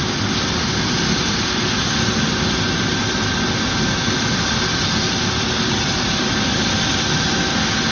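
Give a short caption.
Light turbine helicopter running at ground idle: a steady turbine whine over a constant rushing noise.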